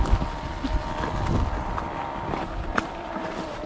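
Footsteps walking through dry fallen leaves, with wind rumbling on the microphone.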